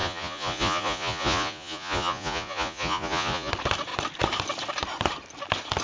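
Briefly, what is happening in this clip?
Gloved punches landing on hanging heavy bags, a dense run of uneven knocks from two people punching at once.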